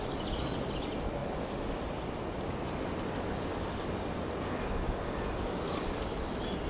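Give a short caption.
Outdoor background with a steady low rumble, faint scattered songbird chirps and a few sharp clicks.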